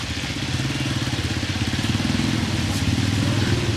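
A motorcycle engine running steadily close by: a fast, even low throb that keeps going without a break.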